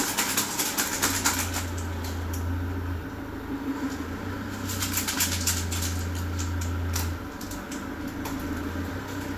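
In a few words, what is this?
pry tool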